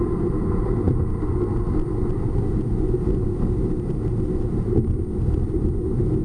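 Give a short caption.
Steady road and engine noise inside a car cabin at highway speed, picked up by a windshield dashcam's microphone, mostly low rumble, with a faint, steady, high-pitched tone above it.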